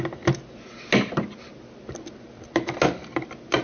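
Small precision screwdriver backing out the screws of a small plastic flight-controller case, then the case being handled and pulled apart: a handful of separate sharp clicks and taps, about five in four seconds.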